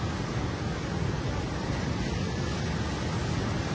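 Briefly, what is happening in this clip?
Tsunami surge of seawater breaking over a low seawall and pouring across a flooded road: a steady rush of water that holds at one level throughout.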